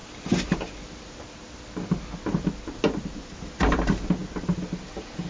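A series of light wooden knocks and clunks from a small oak mini cask being handled and its bung pressed back in, with the strongest thump about three and a half seconds in.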